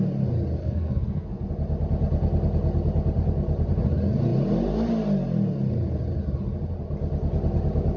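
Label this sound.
motorcycle exhaust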